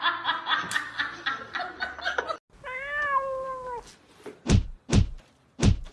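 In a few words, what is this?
cat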